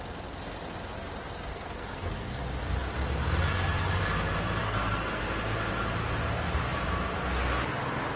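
Street traffic noise, with a heavier vehicle passing: its low engine rumble swells about one and a half seconds in and dies away near the end.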